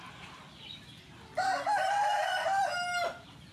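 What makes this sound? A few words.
rooster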